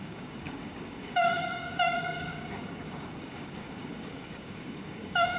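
Freight train of loaded car-carrier wagons rolling past with a steady rumble. Three short ringing tones cut through, two close together about a second in and one more near the end, each starting sharply and fading within half a second; they are the loudest sounds.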